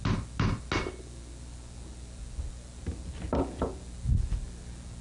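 Hammer tapping a screwdriver three times, about a third of a second apart, to drive the lip seal out of a Corken Z-model sliding-vane pump head. A few fainter knocks follow about three to four and a half seconds in.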